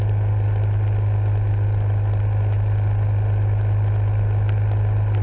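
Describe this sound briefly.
Yamaha SR400's air-cooled single-cylinder four-stroke engine running steadily under way, recorded on a bike-mounted camera in heavy rain.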